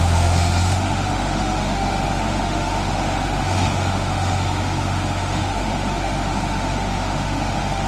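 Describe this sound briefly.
Farmtrac tractor's diesel engine running under heavy load as it hauls a loaded sugarcane trolley.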